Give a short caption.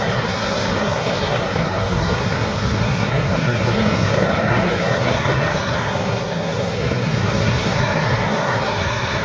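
Fighter jet hovering, its jet engine running at the high thrust needed to hold it up.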